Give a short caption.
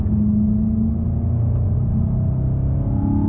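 Golf VII GTI Performance's turbocharged 2.0-litre four-cylinder engine and road rumble, heard from inside the cabin on a track lap. The engine note holds fairly steady.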